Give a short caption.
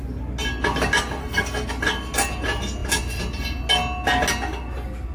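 A round metal disc clinking and rattling as it is handled and set onto the steel burner pot of a homemade stove.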